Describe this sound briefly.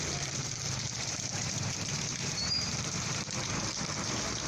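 Heavy rain falling steadily on a flooded street and pavement: a constant, unbroken hiss with a low steady rumble beneath it.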